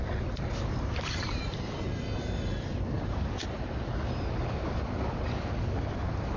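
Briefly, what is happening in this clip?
Steady low wind rumble on the microphone out on open water.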